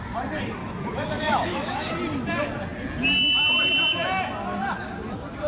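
Referee's whistle, one steady blast of just under a second about three seconds in, signalling that the free kick may be taken.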